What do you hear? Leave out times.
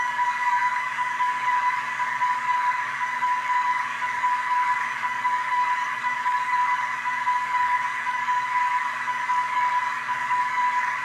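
Electric high-speed train sound from the ESU LokSound decoder in a Mehano H0 Thalys PBKA model, playing through the model's small speaker. It is a steady traction whine that rises slowly in pitch, over a hiss of running noise.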